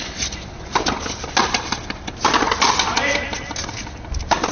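A frontenis rally: the rubber ball is struck with rackets and hits the frontón wall, giving about six sharp cracks at an uneven pace. A player's voice calls out briefly around the middle.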